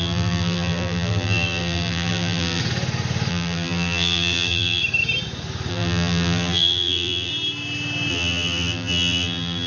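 Auto-rickshaw's small engine running steadily under way, heard from inside the open cabin with an even, rapid putter. High steady tones sound a little before the middle and again through the second half.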